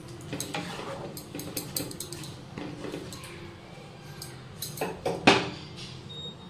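Kitchen utensils clinking and knocking against cookware. The light clinks are scattered, with a louder cluster of knocks about five seconds in.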